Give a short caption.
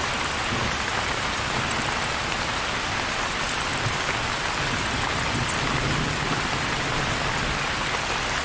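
Steady rain falling, with faint low rumbles of thunder now and then.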